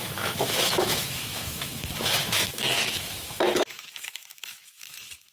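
Bubble wrap and plastic packaging crinkling and crackling as it is handled and unwrapped by hand, with many small sharp crackles. About three and a half seconds in, the sound cuts off abruptly and is followed by a faint, quiet stretch.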